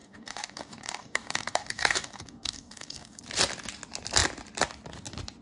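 Plastic cello-pack wrapper of trading cards crinkling as it is ripped open, a string of irregular sharp crackles.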